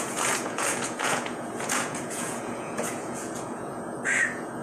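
Plastic packaging and a mailer bag being handled: a few clicks and light rustles in the first two seconds, then quieter, with one short, harsh sound about four seconds in.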